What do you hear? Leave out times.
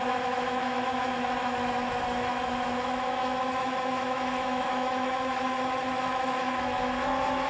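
Electric motors and propellers of a small radio-controlled aircraft heard from its onboard camera.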